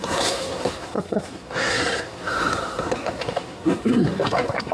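Turkey baster drawing old brake fluid out of a master-cylinder reservoir and emptying it through a plastic funnel into a bottle: short hissing, sucking noises of air and fluid, with a few sharp plastic clicks and knocks.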